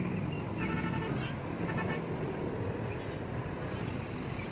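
Road and traffic noise heard from a moving Yamaha NMAX scooter in city traffic: a steady rumble of engines and tyres. A vehicle horn honks about a second in, then again briefly at about two seconds.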